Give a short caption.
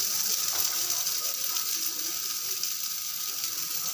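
Noodles and vegetables sizzling in a large flat wok with a steady hiss, while metal spatulas toss them.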